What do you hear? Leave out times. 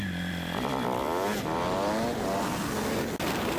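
Husqvarna 701's single-cylinder four-stroke engine running on the move, rising in pitch a few times as it accelerates, under heavy wind rush on the microphone.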